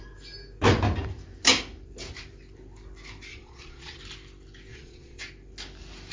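Two loud knocks about one second and just under two seconds in, the second sharper and the loudest, followed by a few lighter clicks and taps.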